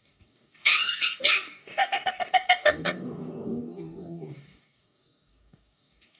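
Small dogs at play, a Pomeranian and a Japanese Spitz. About half a second in come two sharp, high barks, then a quick run of yips, then a low growl lasting under two seconds.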